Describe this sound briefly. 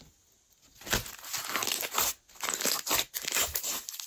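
Hands squeezing, poking and pulling apart a large lump of glossy slime, giving irregular sticky crackles and small clicking pops in clusters, with a couple of brief pauses.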